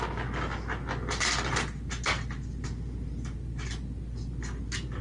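Light, scattered clicks and rattles of a cat batting at a plastic ball-track toy. A louder rattle comes about one and a half seconds in and a sharp click just after two seconds.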